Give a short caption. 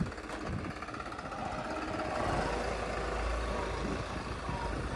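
New Holland 3630 tractor's diesel engine working steadily under load as it pulls a plough through dry soil.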